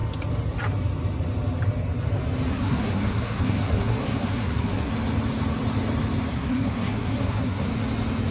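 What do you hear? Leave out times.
Trane gas furnace running with its burners freshly lit: a steady, loud low rumble.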